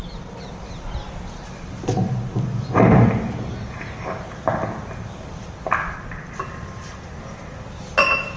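Microphone handling noise: a heavy thump about two and a half seconds in as the handheld mic is pulled from its stand holder, then a few sharper knocks and clicks as the metal mic stand is shifted.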